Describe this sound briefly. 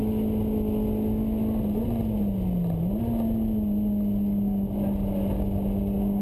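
Honda S2000's four-cylinder engine through a Mugen exhaust at high revs on track, heard from inside the cabin.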